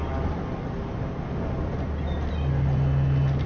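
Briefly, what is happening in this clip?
Steady low drone of a river boat's engine, with a wash of water and wind noise.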